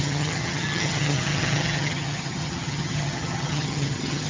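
Motorcycle engines running at low speed in slow street traffic, a steady low engine drone with an even wash of street noise.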